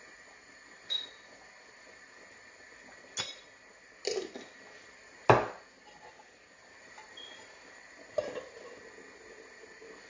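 Glass spice jar and spoon clinking against a steel cooking pot while spice is added: five sharp clinks spread over several seconds, the loudest about five and a half seconds in, over a faint steady hiss.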